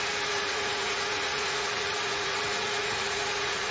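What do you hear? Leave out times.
Table saw motor running steadily at full speed with a thick paper disc in place of the blade, a steady whine over loud hiss, as the spinning paper rubs against a strip of MDF fed into it. The paper disc barely cuts the board.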